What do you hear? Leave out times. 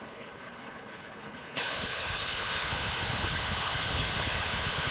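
Stamping-line machinery running with a steady hum.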